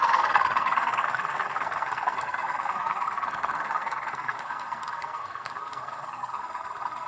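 Model Class 20 diesel locomotive's HM7000 sound decoder playing a Class 20 engine sound through its small onboard speaker, together with the running noise of the model on the track. It fades steadily as the train moves away.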